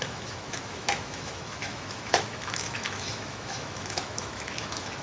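Staffordshire Bull Terrier chewing a pig's ear: quiet, irregular crunches and clicks, the loudest about two and a half seconds in.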